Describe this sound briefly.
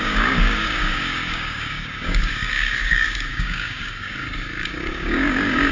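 Motocross bike engine at race speed, revving up and dropping back again and again as the rider opens and closes the throttle, heard close up from the rider's onboard camera.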